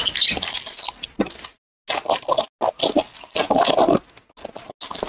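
Foil trading-card pack wrapper crinkling in irregular bursts as it is torn open by hand and pulled off the cards.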